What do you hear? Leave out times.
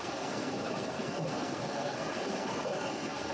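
Creek water flowing, a steady even rush of running water.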